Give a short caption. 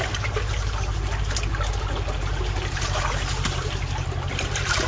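Shallow stream water splashing and trickling as a person wades and feels through it by hand.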